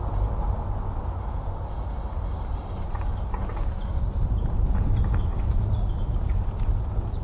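Mountain bike riding a rough trail, heard through an action camera: a steady wind rumble on the microphone with scattered rattles and clicks from the bike. About two seconds in, a few short, high-pitched chirps come and go.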